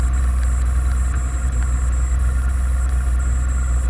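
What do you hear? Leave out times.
A boat's engine idling steadily with a low drone.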